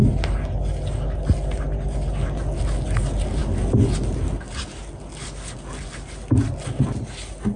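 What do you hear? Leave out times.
Silicone spatula stirring flour into wet cookie dough in a glass mixing bowl, a soft scraping and scratching, with a few sharp knocks of the spatula against the bowl.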